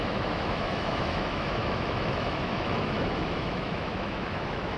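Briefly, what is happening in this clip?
Car driving along at steady speed, heard from inside the cabin: constant engine, tyre and wind noise.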